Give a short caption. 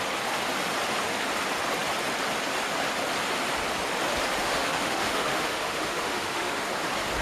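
Vizla river rapids at spring high water, rushing over low dolomite steps.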